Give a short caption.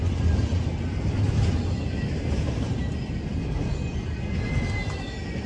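Double-stack container train's well cars rolling past close by at speed: a steady heavy rumble of wheels on rail, with short wavering wheel squeals coming and going.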